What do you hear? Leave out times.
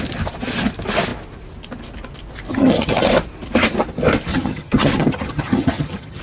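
Small blade slitting packing tape on a corrugated cardboard box, with the cardboard flaps pulled open and handled: an irregular run of scrapes, rustles and short knocks.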